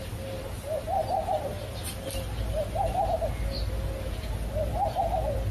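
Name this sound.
dove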